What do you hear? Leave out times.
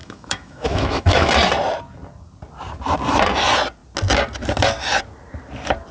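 Kitchen knife chopping a red bell pepper on a cutting board: a run of uneven knife strokes knocking against the board, with short scraping cuts between them.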